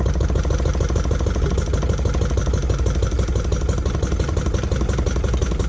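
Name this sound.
stationary engine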